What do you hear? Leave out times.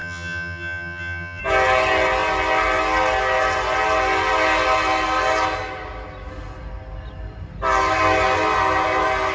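Diesel locomotive's multi-chime air horn sounding three long blasts, with the steady rumble of the approaching train underneath.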